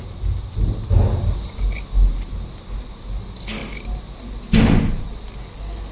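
A cloth rag rubbing along the polished steel blades of a pair of tailor's scissors, with handling rustles and small clicks. About three-quarters of the way through comes one louder wiping swish.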